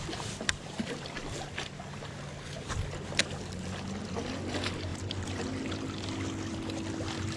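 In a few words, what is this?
trolling motor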